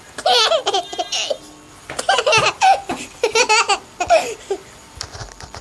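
A baby laughing and giggling in three short bouts, starting about half a second in and dying away near the end.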